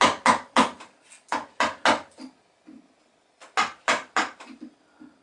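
A wooden mallet striking the handle of a wood-carving gouge in a series of quick knocks, about three or four a second, as the gouge cuts into a wooden hull slice. The blows stop for about a second midway, then a few more follow.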